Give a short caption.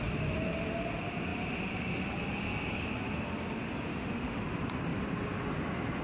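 JR West 271 series electric multiple unit approaching at low speed, with a steady rumble of wheels and running gear.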